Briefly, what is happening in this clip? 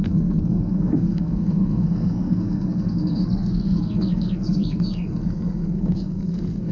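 Steady low rumble of a bicycle ride recorded on a GoPro.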